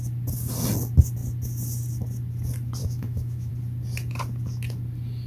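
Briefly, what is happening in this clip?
Handling noise as a USB cable is connected between a Raspberry Pi Zero W hotspot and a USB battery pack: light scraping and small clicks.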